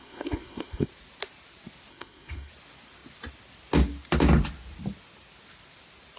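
A few light knocks and clicks, then a loud thump about three and a half seconds in, followed by a quick cluster of thuds.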